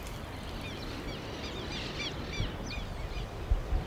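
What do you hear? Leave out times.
Rural outdoor ambience.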